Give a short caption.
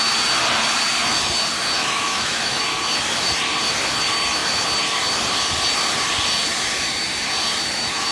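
Handheld hair dryer running steadily, blowing air with a thin steady whine over the rushing noise.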